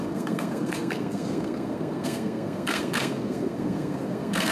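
Press camera shutters clicking over steady room noise: a few scattered single clicks, then a quick burst of rapid clicks near the end.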